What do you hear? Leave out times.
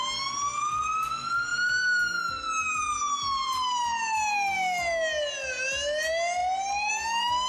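Emergency vehicle siren in a slow wail.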